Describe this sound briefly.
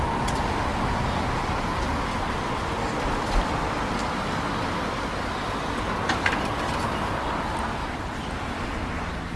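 Road traffic: cars driving past on the road, a steady wash of tyre and engine noise.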